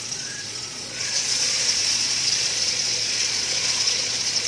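Battered sweet potato frying in a pan of hot oil: a steady sizzle that gets louder about a second in as more egg batter goes into the oil.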